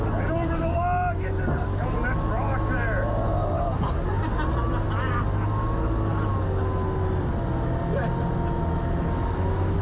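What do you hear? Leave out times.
Sherp amphibious ATV's diesel engine running continuously, its engine note rising and falling slightly as the speed changes.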